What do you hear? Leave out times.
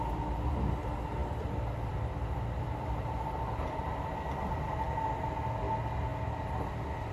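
Kintetsu express electric train heard from inside a passenger car while running at speed: a steady rumble of wheels on rail, with faint steady whining tones over it.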